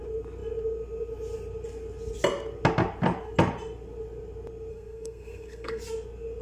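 A quick cluster of about five hard knocks within a second and a half, then a lighter click, as a blender jar is tapped against a plastic tub to shake out flour. A steady hum runs underneath.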